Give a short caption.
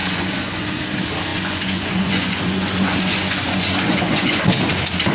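Kobelco SK75 excavator working: its diesel engine runs under steady load with a hydraulic hum while the bucket scrapes and clanks through rock and soil, digging a trench.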